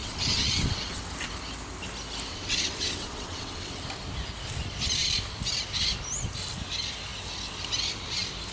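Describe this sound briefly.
Outdoor ambience.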